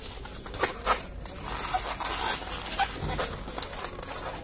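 Inflated 260 latex twisting balloons squeaking and rubbing against each other and the hands as they are twisted into the dog's legs, with a couple of sharper squeaks about half a second in.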